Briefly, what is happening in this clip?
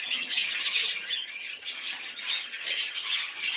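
A dense chorus of many caged pet birds chirping at once: short, high, overlapping calls that never stop.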